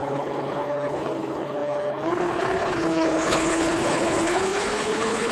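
Two rear-wheel-drive import drag cars on slicks holding their engines at steady revs on the start line. About two seconds in, the engines get louder and rise in pitch, with a thin high whine climbing above them. Near the end the pitch climbs again as the cars launch.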